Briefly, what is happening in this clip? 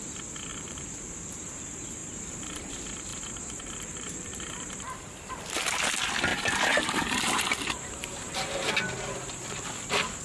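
Steady high-pitched insect buzz.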